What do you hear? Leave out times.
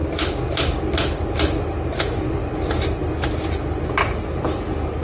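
Kitchen knife chopping bell pepper on a cutting board.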